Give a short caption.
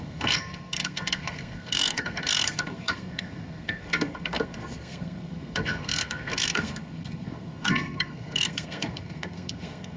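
Hand socket ratchet clicking in quick runs with short pauses between them, as the 12 mm nuts on a free-wheeling locking hub are undone one after another.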